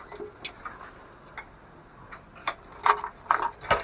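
Irregular light clicks and taps, sparse at first and bunched together in the last second or so, from a spotted dove moving about in its wire cage.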